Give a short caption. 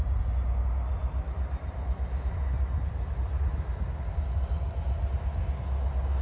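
EMD diesel locomotive approaching slowly.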